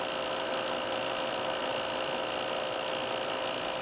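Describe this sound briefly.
Appion G5 Twin refrigerant recovery machine running steadily while pulling R-410A out of an air conditioner into a recovery tank: an even mechanical drone with a constant tone through it.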